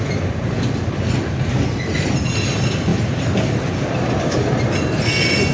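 Loaded freight wagons rolling past with a steady rumble and wheel clatter, and short high wheel squeals about two seconds in and again near the end.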